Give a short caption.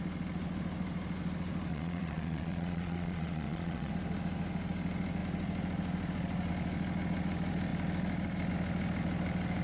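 Turbo Cummins diesel engine of a Dodge Ram 3500 running steadily as the loaded truck crawls slowly over a rocky track, growing gradually louder as it approaches.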